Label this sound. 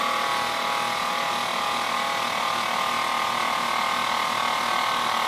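vacuum sealer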